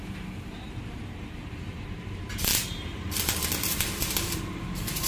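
Stick (arc) welding a corner joint of a steel frame: the electrode strikes an arc about two and a half seconds in, then crackles and sizzles in short bursts. A steady low hum runs underneath.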